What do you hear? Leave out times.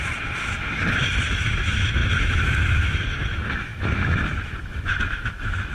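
Electric mountain bike rolling down a grassy, stony slope: tyres and frame rumble unevenly, with wind buffeting the microphone.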